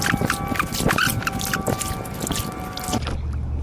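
Kayak paddling: water splashing and dripping off the paddle blades with light clicks and knocks on the hull. Near the end the splashing stops and a low steady hum is left.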